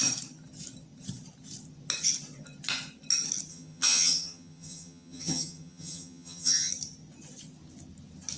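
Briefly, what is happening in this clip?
Metal spoon stirring chopped raw vegetables in a glass mixing bowl, clinking and scraping against the glass at irregular intervals, over a faint steady hum.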